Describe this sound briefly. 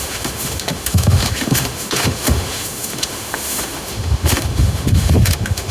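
Scattered hard knocks and clicks of a car battery being handled and set down into its tray in the engine bay, with bursts of low rumble in between.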